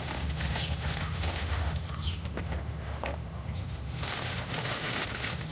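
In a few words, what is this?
plastic packaging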